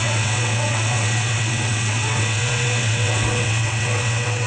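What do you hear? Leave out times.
Tattoo machine buzzing steadily as the needle works into skin.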